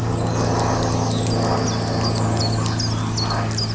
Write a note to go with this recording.
A quite uncommon sound... I was walking threw the forest. My attention was drawn to a strange sound in the pines, it was a permanent and strong cracking. I through of the pines, but, going near the trunks, I heard nothing. It was coming from the ground, into the ground or perhaps near the ground. I through about insects, but digging, there were nothing special. In fact, it's the ferns growing. Wishing to understand, I put a contact microphone into the ground, crackings were here too. Also, I went back in this forest by night, and there were nothing excerpt a beautiful moon. Crackings are here only with the sun, and (almost) only in the thick and dense heaps of dead ferns. Digging into, there's small green young ferns. To record this sound, I simply put two binaural microphones in an heap of dead ferns. I guess the crackings comes from the new ferns, pushing hardly the ground into the humus.